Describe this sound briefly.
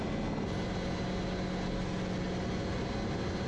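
Light helicopter's engine and rotor running steadily, heard from inside the cockpit.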